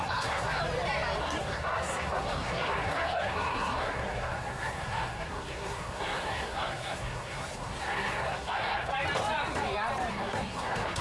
Shilin, Taipei - Traditional markets
walking in the Traditional markets, Rode NT4+Zoom H4n
板橋區 (Banqiao), 新北市 (New Taipei City), 中華民國, 19 November 2011, 10:37